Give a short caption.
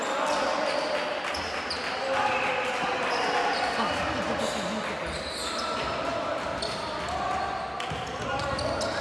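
Indoor basketball game in a large, echoing gym: a ball bouncing on a hardwood court amid the constant overlapping voices of players and spectators.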